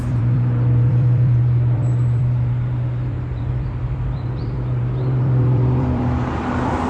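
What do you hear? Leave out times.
A steady low engine drone with a few fainter steady tones above it, swelling a little in loudness a couple of times.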